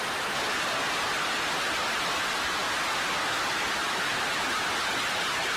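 Truck-mounted multiple rocket launcher firing a salvo: a steady, even rushing roar of rocket exhaust.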